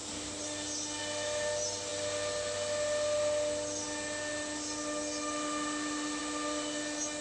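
Stylecnc S4 automatic nesting CNC router running, a steady machine whine made of several tones that swell and fade over a constant low hum, loudest about two and a half seconds in.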